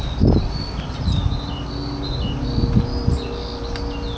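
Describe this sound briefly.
A camping gas canister and its stove head being handled: a series of dull knocks and clunks.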